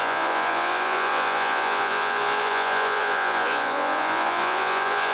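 Car driving along a narrow road, heard from inside the cabin: a steady drone of engine and tyres with a whine that dips in pitch about three and a half seconds in, then climbs again, and occasional sharp rattling ticks.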